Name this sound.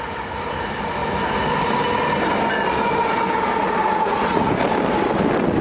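freight train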